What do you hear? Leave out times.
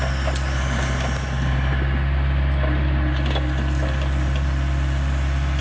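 Excavator's diesel engine running steadily under load as its hydraulic grapple lifts a boulder, with scattered knocks and clicks of rock being handled.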